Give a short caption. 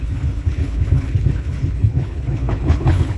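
Wheels of a historic Pullman passenger car rolling on the track, heard from its open rear observation platform: a steady heavy rumble with continuous clickety-clack and a few sharper knocks.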